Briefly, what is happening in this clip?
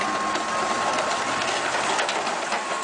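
Tracked armoured vehicle clattering and grinding on a steel lowboy trailer as it slides off the ramp and rolls over: dense metallic clanking of the tracks and hull.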